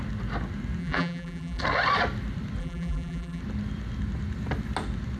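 Small steel tool parts being handled on a metal workbench: a few sharp clicks, the loudest about half a second in, and a brief scrape about one and a half seconds in, over a steady low hum.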